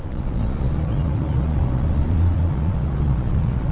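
Steady low rumble of a running vehicle engine. A road bike's freewheel hub ticks rapidly for a moment at the start as the bike coasts past.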